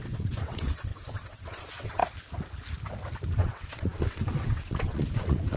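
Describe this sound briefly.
Water buffalo pulling a wooden cart through wet mud: irregular squelching, splashing and knocking from the hooves and cart.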